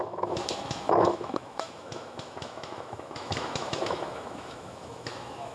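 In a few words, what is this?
paintball gun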